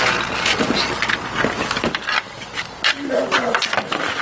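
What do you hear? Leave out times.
Hockey stick and puck or ball on pavement: irregular sharp clacks of stick strikes and shots.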